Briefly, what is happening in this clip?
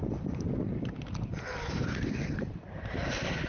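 Wind buffeting the camera microphone outdoors: a gusty low rumble that swells and eases several times.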